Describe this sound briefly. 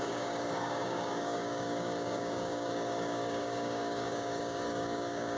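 Stihl RE 109 electric pressure washer running steadily under load: a constant motor hum with the hiss of the high-pressure water jet as the lance sprays a car's wheel.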